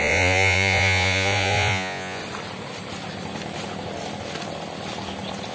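A small engine revs up and holds a steady pitch for about two seconds, then stops, leaving a steady outdoor hiss.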